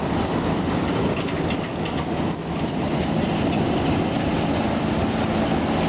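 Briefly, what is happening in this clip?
1960 Massey Ferguson Super 92 combine running, its Dodge 265 flathead straight-six engine humming steadily under the clatter of its belts, pulleys and shaker mechanism.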